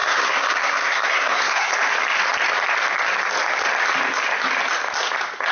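Audience applauding for about six seconds, then dying away quickly.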